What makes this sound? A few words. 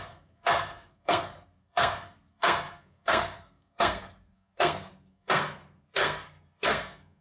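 hammer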